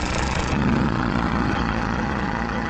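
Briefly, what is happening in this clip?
Warm Detroit Diesel Series 60 12.7-litre inline-six diesel running on an engine stand.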